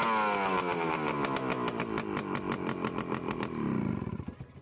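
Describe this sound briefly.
Yamaha RS 100's single-cylinder two-stroke engine being revved, the revs rising and falling.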